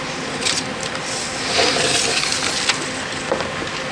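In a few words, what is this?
room ambience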